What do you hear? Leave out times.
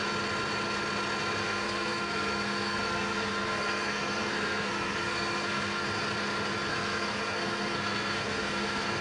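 Steady machine hum with several held tones, unchanging in pitch and loudness throughout.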